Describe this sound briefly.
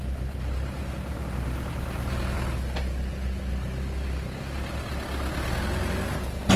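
Hyundai dump truck's diesel engine running while it raises its tipper bed and dumps a load of soil.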